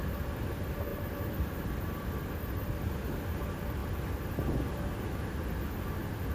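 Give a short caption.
Heavy truck's diesel engine and drivetrain droning inside the cab while under way, with a faint whine that rises slowly as speed builds.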